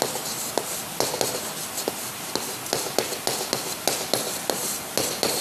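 Chalk writing on a chalkboard: a string of short, sharp taps as each stroke is made, irregularly spaced at about two or three a second.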